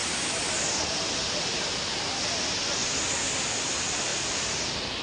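Steady rush of a muddy mountain torrent pouring over rocks and landslide debris, swollen by days of heavy rain.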